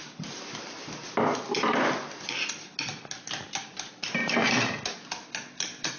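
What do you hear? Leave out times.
Spatula beating eggs in a stainless steel mixing bowl: quick, irregular clicks and scrapes against the metal, with a few louder knocks as it strikes the bowl's side.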